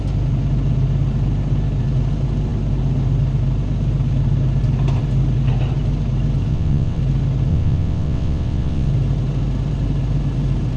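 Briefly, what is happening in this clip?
Diesel engine of a SANY SY200C crawler excavator running steadily as the machine drives up onto a lowboy trailer, with a few faint clanks.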